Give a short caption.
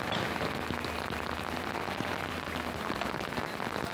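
Steady rain falling, a continuous hiss thick with sharp ticks of individual drops landing.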